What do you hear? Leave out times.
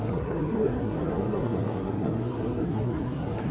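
Dodge Charger patrol car driving at pursuit speed, heard from inside the cabin as a steady engine drone mixed with road noise.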